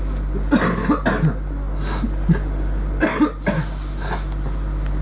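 Steady low hum of a Class 323 electric multiple unit heard from inside the passenger saloon, with a person coughing in short bursts about a second in and again around three and a half seconds in.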